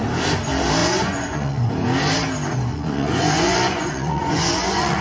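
Car engine revving up and down about once a second while doing donuts, its tires spinning on the pit surface. A hiss swells with each rev.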